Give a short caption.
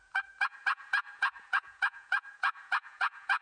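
Wild turkey gobbler gobbling again and again in loud bursts, hammering.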